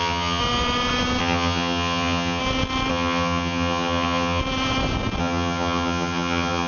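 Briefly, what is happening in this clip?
An IAME Leopard 125cc two-stroke kart engine at full throttle, recorded onboard.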